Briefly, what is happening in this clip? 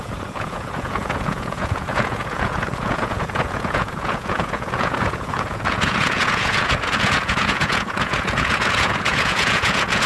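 Wind buffeting the phone's microphone on a motorboat running at speed, over the rumble of the boat's engine and hull on the water.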